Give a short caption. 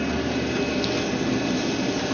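Metal cookware and utensils clattering in a food truck kitchen: irregular knocks and clicks over a steady mechanical hum.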